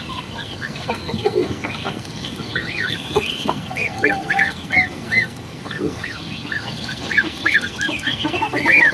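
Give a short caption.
Domestic goslings peeping in a steady run of short, high chirps.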